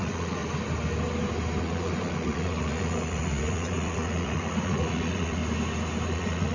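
Hyundai Robex 215 crawler excavator's diesel engine running steadily under working load as the machine digs mud, a constant low drone.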